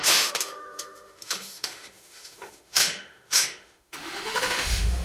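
A cordless impact driver finishes tightening an exhaust clamp, then come a few short sharp knocks. About four seconds in, the 5.0 V8 of a 2011 Ford F-150 cranks and catches through its stock exhaust, settling into a steady deep idle.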